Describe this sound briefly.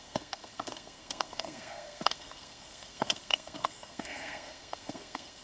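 Hand pick digging into hard ground after a deep metal-detector target: irregular sharp knocks as the blade strikes, with soft scraping of loosened dirt between blows.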